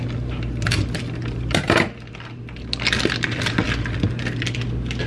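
Kitchen clatter: light clinks and knocks of cookware being handled, loudest in two sharp knocks close together about one and a half seconds in.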